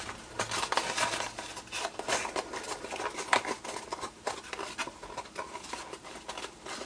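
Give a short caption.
Scored cardstock crackling and rustling under the fingers as the folds of a paper hexagonal box are pushed inward one by one: many small, quick crackles.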